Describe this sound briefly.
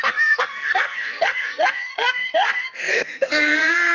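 Human laughter.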